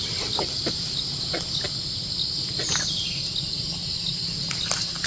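Steady high insect chirring, with scattered soft crackles and rustles of dry pine needles and leaves being shifted on the ground.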